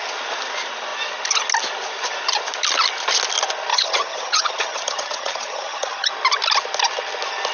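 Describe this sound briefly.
Scattered metal clicks, taps and short squeaks from hand tools and steel plates, washers and nuts being handled and adjusted on a threaded-rod press set up to push a rubber differential mount into its housing.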